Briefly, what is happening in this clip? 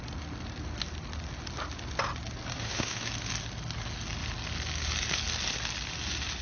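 Green beans sizzling as they are stir-fried in a ceramic-coated frying pan on a portable butane cassette stove, with the spatula scraping and tossing them in the pan. A steady low hum runs underneath.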